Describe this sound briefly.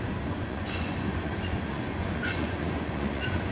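Loaded coal hopper cars rolling past on steel rails: a steady rumble of wheels on track, broken by scattered sharp clicks and clanks.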